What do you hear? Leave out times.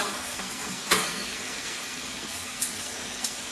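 Stainless steel sheet-metal cover panels being handled and set onto a bucket elevator's casing: a short rustle of sheet metal.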